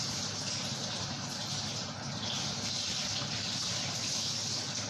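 Steady, even hiss from a large lidded aluminium pot cooking on the stove, with a low hum beneath it.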